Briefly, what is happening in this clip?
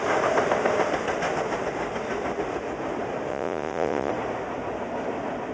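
Freight train of tank cars and covered hoppers rolling past, a steady loud noise of steel wheels on the rails.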